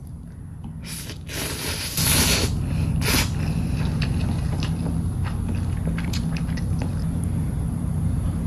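A person eating spicy cold mixed noodles (bibimmyeon). A few loud slurps come between about one and three and a half seconds in, followed by chewing with small wet clicks.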